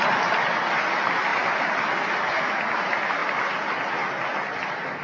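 Audience applauding in a lecture hall, a steady wash of clapping that dies away near the end.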